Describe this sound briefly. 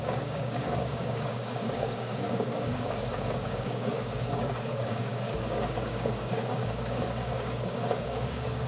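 Steady rumbling hum of rotary rock tumbler barrels running.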